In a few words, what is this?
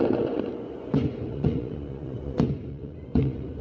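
fireworks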